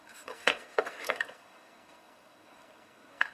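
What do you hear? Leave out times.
Hex key turning a socket head screw into a 3D-printed plastic mount bar.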